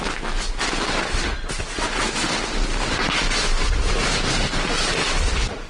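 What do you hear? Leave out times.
Nylon sleeping bag rustling and crinkling as it is pulled from its strapped compression sack and spread out, in a dense run of crackles.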